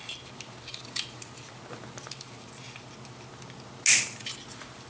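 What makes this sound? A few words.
hand tools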